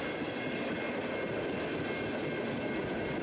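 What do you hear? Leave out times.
Freight train tank cars rolling past at close range, their steel wheels clattering steadily over the rail joints, with a faint high steady ringing from wheels on rail.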